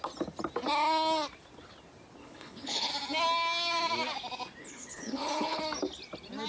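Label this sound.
lamb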